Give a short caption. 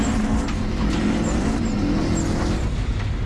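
Subaru WRX rally car's turbocharged flat-four engine driven hard on dirt.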